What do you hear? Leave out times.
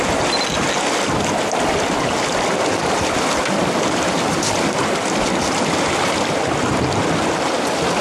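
Steady rush of a fast-flowing river current, an even wash of moving water with a few faint ticks.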